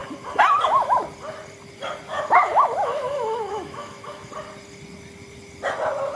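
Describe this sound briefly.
Dogs barking in bouts.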